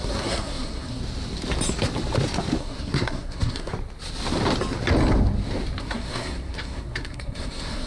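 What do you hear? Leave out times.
Rummaging through trash bags and discarded goods in a dumpster: plastic rustling and crinkling with irregular knocks and clatter of items.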